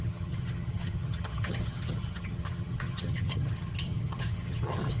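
A Devon Rex cat chewing broccoli and mashed potato from a bowl: quiet, irregular crunching clicks, with one louder bite about four and a half seconds in. A steady low hum runs underneath.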